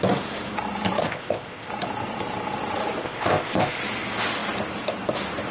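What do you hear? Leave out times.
Irregular light clicks of a small Torx screwdriver seating in and turning the shell screws of a version 2 airsoft gearbox, the screws being lightly hand-tightened to close the gearbox.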